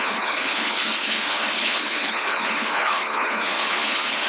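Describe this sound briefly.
Electric pressure washer running, its pump humming steadily while the jet hisses through the aluminium fins of a tractor radiator being cleaned.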